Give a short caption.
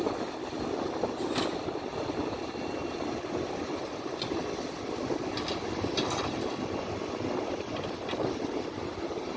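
Hidromek HMK310 33-tonne crawler excavator's diesel engine running steadily as it digs, with a few sharp clinks scattered through.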